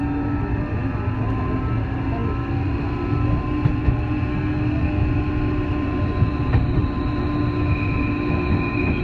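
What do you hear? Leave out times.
Tokyo Metro 03 series chopper-controlled electric train running, heard from inside motor car Moha 03-212.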